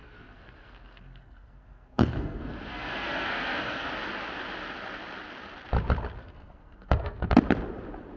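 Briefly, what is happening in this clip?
Distant fireworks display: a dozen or more sharp bangs of shells bursting at irregular gaps, some in quick pairs, each trailing off in a rolling echo.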